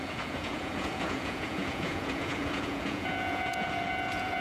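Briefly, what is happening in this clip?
Ichibata Electric Railway 3000 series electric train running past with wheel and rail noise.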